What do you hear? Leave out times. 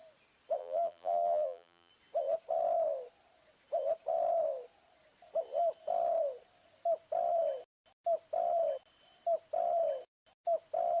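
Spotted dove cooing.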